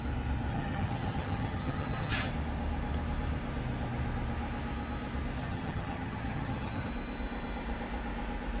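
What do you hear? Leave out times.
Scattered light knocks and clicks as a speaker driver is handled and set into a plywood subwoofer cabinet, over a steady background hum.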